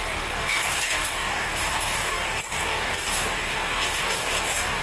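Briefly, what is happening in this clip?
Loose steel bolts and nuts clinking and rattling as they are sorted by hand and dropped into a metal bucket, in scattered short clinks. Under them runs a running engine's steady low hum.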